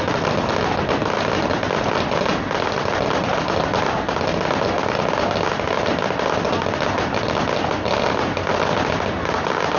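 Fireworks going off in a dense, continuous barrage of rapid bangs and crackles.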